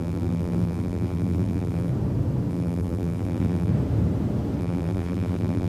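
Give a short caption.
A steady, low rumbling wash of noise, with no clear tone or beat.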